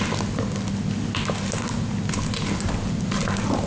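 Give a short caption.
Silicone spatula folding thick fruit cake batter in a glass bowl: wet squishing and scraping strokes.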